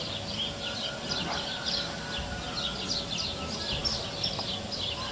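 Small birds chirping: a steady chorus of short, high chirps, several a second, over low background noise.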